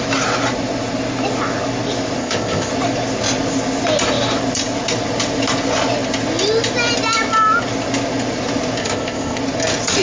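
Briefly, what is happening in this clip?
A steady mechanical hum runs under a child's high voice.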